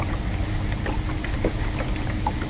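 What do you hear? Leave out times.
Small fishing boat on the water.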